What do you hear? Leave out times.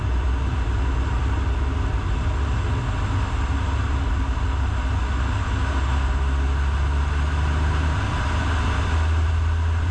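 A vehicle driving.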